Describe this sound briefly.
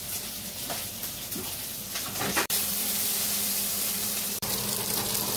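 Food sizzling in a frying pan, with a metal spoon clicking and scraping now and then against a saucepan as its thick white contents are stirred.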